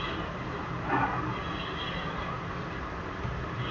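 Steady background hiss of a quiet room and microphone, with one brief faint sound about a second in.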